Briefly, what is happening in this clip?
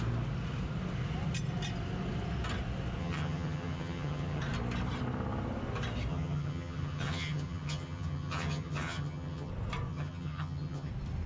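Metal spatulas scraping and clacking on a steel flat-top griddle as chopped pork sisig is worked and scooped up, in irregular sharp strokes. Under it runs a steady rumble of street traffic.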